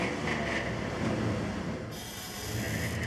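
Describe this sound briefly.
Dodge Ram 1500 pickup's V8 engine starts suddenly and runs as the truck pulls the loaded utility trailer forward.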